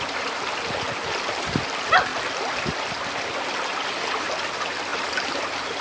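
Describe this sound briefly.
Small, shallow creek babbling steadily over stones.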